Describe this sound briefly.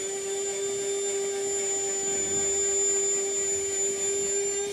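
Bergmann 2-in-1 12-volt car vacuum cleaner running steadily while sucking sand and crushed leaves off a carpet car mat. Its motor gives a constant hum with a thin high whine above it.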